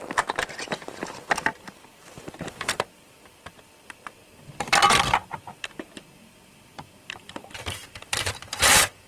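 Hard plastic toy pieces clicking, knocking and clattering against one another. Two louder rough clattering bursts come about four and a half seconds in and near the end, each lasting about half a second.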